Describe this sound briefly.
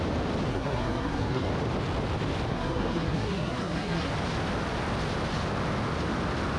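Steady rush of freefall wind blasting over a microphone on a camera falling with skydivers. It is loud and even throughout.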